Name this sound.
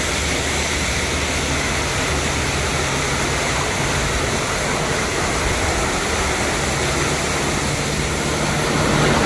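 engine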